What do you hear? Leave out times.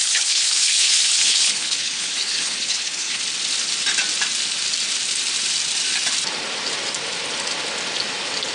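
Sausages and an egg frying on a griddle pan over a portable gas stove: a steady sizzle, heard in several edited stretches that change in character.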